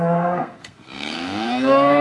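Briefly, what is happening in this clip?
Dairy cows mooing loudly: about five or six long calls in quick succession, each with a brief gap before the next.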